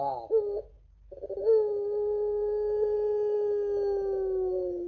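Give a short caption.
Puter pelung (domestic ringneck dove) giving its long 'crying' two-note call.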